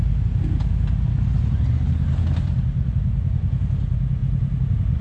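Polaris RZR Turbo side-by-side's turbocharged twin-cylinder engine running steadily at low revs while crawling over rocks, with a few faint clicks in the first half.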